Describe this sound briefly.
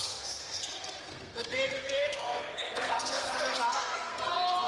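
Basketball game in a large indoor hall: the ball bouncing on the wooden court among shouting voices.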